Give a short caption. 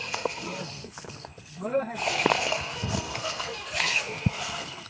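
Human voices talking and exclaiming in phrases, with rising and falling pitch.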